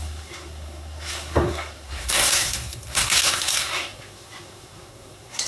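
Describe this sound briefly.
Kitchen handling sounds while cheese is scattered over a tortilla on a griddle pan.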